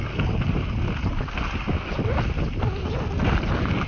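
Wind rushing over the microphone of a mountain bike's on-board camera, mixed with knobby tyres rolling fast over granite and loose dirt. It is a steady, rough noise, mostly low, with small irregular rattles through it.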